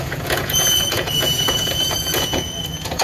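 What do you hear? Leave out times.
Plastic switch-socket board being taken apart by hand: scattered clicks and knocks as the faceplate comes off its back box.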